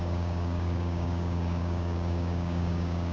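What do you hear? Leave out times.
Cessna 172's piston engine and propeller in steady cruise flight: a loud, even low drone with a hum of steady tones over a hiss of airflow, unchanging throughout.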